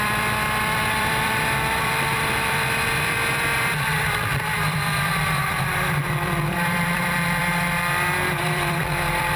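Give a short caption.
250cc two-stroke superkart engine at full racing effort, heard onboard.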